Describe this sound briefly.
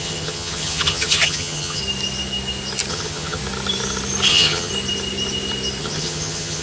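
Birds calling.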